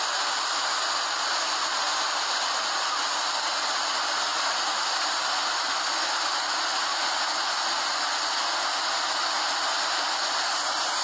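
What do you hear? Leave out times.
Ouzoud waterfalls pouring over the cliff, their water rushing in a steady, unbroken hiss.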